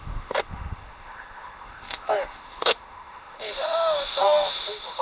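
A pack of hounds baying, short rising-and-falling cries coming several a second and thickest in the second half. A steady high hiss comes in about three and a half seconds in.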